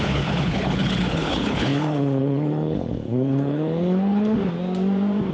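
Ford Fiesta R5 rally car's turbocharged four-cylinder engine at full throttle as the car passes close by. It then pulls away through the gears, its engine note climbing in pitch and dropping back at two quick upshifts.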